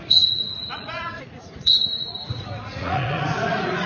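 Referee's whistle blown in two sharp blasts about a second and a half apart, each a steady shrill tone just under a second long.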